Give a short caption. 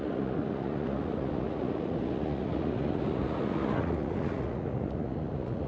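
Ocean surf washing and rushing through shallow water, mixed with wind on the microphone.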